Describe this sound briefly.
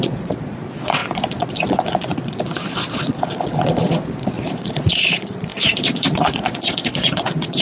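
A person chewing and eating close to the microphone, with scattered crunches and small clicks.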